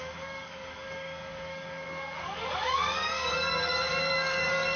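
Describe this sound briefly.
M270 MLRS launcher loader module being raised.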